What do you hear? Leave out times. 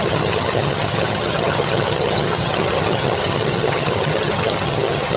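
Icy brook babbling steadily as its water runs over rocks and between ice shelves.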